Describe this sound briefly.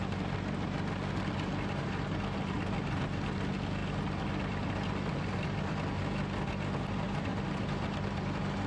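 John Deere 420 garden tractor's air-cooled Onan twin-cylinder engine running at a steady speed while the tractor drives ahead pushing snow with its front blade.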